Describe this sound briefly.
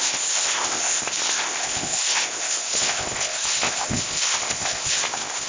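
Dragon boat crew paddling in unison.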